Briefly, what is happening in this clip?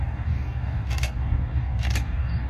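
Low steady rumble of a convoy of diesel locomotives approaching from a distance, with about seven sharp clicks over it.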